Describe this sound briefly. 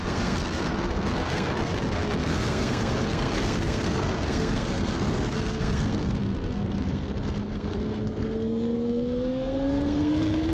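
2007 Yamaha R1's inline-four engine held at high revs on the race start.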